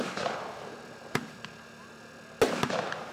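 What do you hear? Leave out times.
Fireworks For All 'Trust' fireworks cake firing shot after shot.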